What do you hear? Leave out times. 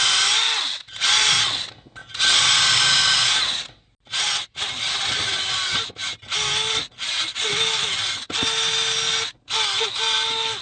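DeWalt 20V cordless drill spinning a small stripping bit against a rusty steel wheel, taking paint and rust off around the lug-nut holes.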